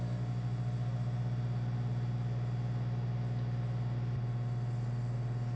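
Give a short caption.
Microwave oven running on a heating cycle with two eggs inside, a steady electrical hum.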